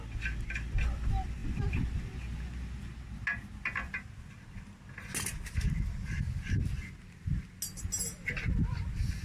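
Handling noise with small scattered metallic clicks and taps as brass fittings are threaded by hand into an aluminium radiator tank, over a constant low rumble.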